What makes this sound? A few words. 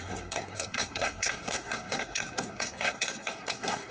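spoon stirring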